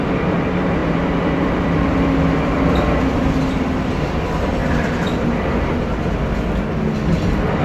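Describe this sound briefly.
Mercedes-Benz O405G articulated bus's six-cylinder diesel engine running under way.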